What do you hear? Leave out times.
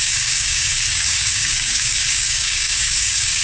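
Pieces of boerewors sausage sizzling in hot olive oil and garlic-and-herb butter in a pan.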